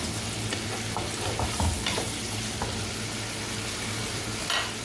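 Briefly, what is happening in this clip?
Sliced onions sizzling in hot oil in a karahi, just added and beginning to fry, while a wooden spatula stirs them with scrapes and taps against the pan.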